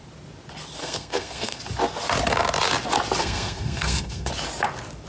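A page of a picture book being turned by hand: paper rustling and sliding in short scrapes, with a sharp tick near the end.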